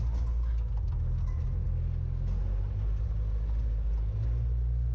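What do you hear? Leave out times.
Bobcat S100 skid-steer loader's small three-cylinder diesel engine running under working load, heard from inside the cab. Its level and pitch shift as the machine drives and works the bucket.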